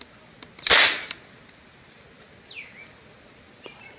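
A marble gun fires one sharp, loud shot about a second in, dying away quickly. A faint falling whistle follows near three seconds.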